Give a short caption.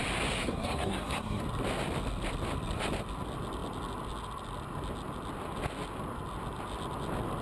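Steady loud rush of wind on the microphone of a camera mounted on a moving road bike.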